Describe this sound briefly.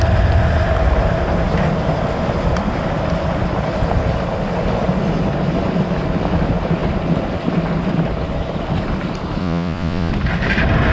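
Hero XPulse motorcycle engine running steadily while riding a gravel road, with wind noise on the helmet camera's microphone.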